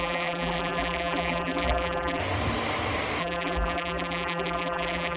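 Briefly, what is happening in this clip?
O scale model trains running along the track, with the steady rumble of wheels and motors as cars pass by.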